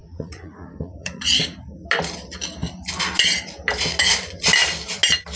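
A steel spoon scraping and clinking against stainless-steel vessels as hand-pounded spices are scraped from a bowl into a pot of water. Starting about a second in, there is a run of short scrapes and clinks with a metallic ring.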